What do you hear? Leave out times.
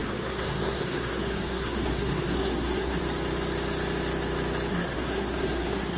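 Norwood HD38 portable band sawmill's small gasoline engine running steadily under load as its band blade cuts lengthwise through a maple log.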